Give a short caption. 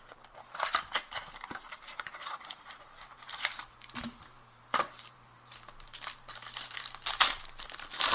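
Foil wrapper of a trading-card pack crinkling and tearing as it is opened by hand: irregular rustles with several sharper rips.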